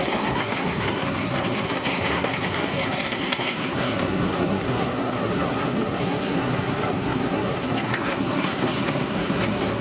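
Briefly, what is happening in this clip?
Excavator-mounted hydraulic drum cutter grinding into rock: a continuous dense crunching and clattering of the cutting drum against stone, with the excavator's engine running underneath as a low steady hum.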